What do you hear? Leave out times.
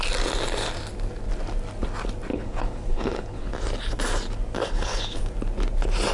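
A person biting into crispy fried chicken.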